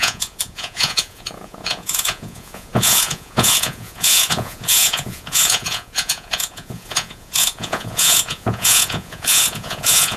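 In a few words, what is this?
ratchet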